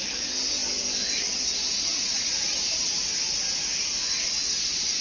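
Steady high insect drone of a summer outdoor ambience, with faint distant voices underneath.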